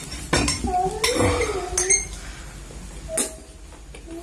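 Bamboo satay skewers clicking and clattering against the plate, a few separate sharp clicks, the loudest about three seconds in, with eating sounds in between.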